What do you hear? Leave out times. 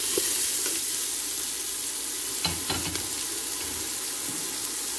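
Chopped red onion and garlic sizzling in oil in an aluminium pressure-cooker pot, stirred with a wooden spoon that scrapes and knocks against the pot now and then.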